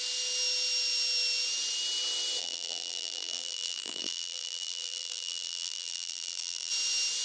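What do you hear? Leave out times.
Handheld trim router running at high speed and cutting into a wooden block, with a steady high-pitched whine over a hiss.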